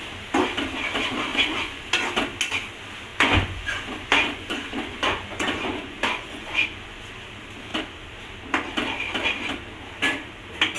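A wooden spatula scraping and knocking irregularly against a metal kadhai as a thick grated-coconut and jaggery modak filling is stirred continuously.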